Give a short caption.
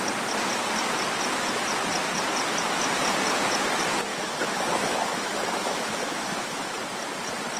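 Small forest stream rushing over rocks, a steady hiss.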